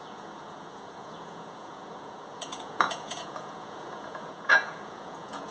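A few short clinks and knocks of kitchen dishes and utensils being handled, the loudest about four and a half seconds in, over a faint steady hiss.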